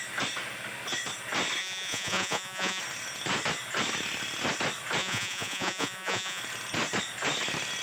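Automatic bandsaw-blade sharpening machine running: regular clacks, about two a second, as its feed mechanism advances the band blade tooth by tooth. Under them is a steady high whine and the hiss of the grinding wheel on the blade's teeth.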